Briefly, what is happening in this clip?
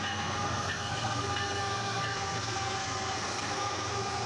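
Freight locomotive horn held in a long chord of several tones as the train nears the grade crossing, growing louder as the locomotives arrive. Diesel engine and wheel rumble underneath.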